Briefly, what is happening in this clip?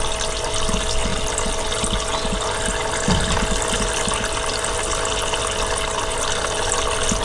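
Small electric pump of a sink-shaped cat drinking fountain running with a steady hum, while a thin stream of water from its tap splashes into the basin.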